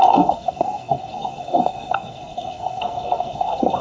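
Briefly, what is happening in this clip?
Muffled underwater ambience picked up by a submerged action camera's microphone: a steady low rumble with irregular faint clicks and knocks, and two faint steady high tones.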